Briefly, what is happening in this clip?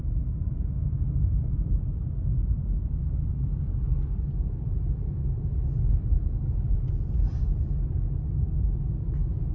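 Steady low rumble of a car driving, heard from inside the cabin: engine and tyre noise on a wet road.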